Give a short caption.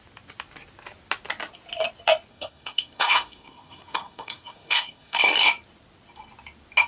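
Small hard plastic items being handled: makeup brushes and utensils knocking and clinking against a clear plastic tumbler, many separate clicks with short ringing tones.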